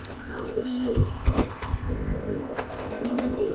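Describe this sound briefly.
Domestic pigeons cooing steadily, one rolling coo after another, with a few faint clicks and two brief high chirps.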